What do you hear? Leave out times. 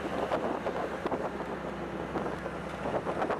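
Wind buffeting the microphone over a steady low hum, with scattered crackles and knocks.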